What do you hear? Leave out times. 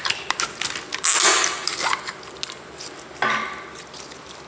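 Clear slime being squeezed and stretched in the hands, with a plastic slime tub handled: scattered crackles, clicks and squishes.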